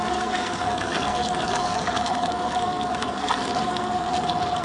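Water trickling and sloshing beside a slowly trolling boat, over a steady thin motor whine. A hooked rainbow trout splashes at the surface alongside near the end.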